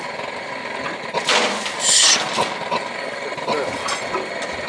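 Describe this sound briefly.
Single-cylinder hot-bulb Lanz Bulldog engine being turned over by hand at its flywheel before it fires: scattered metallic clicks and knocks over a steady mechanical hum.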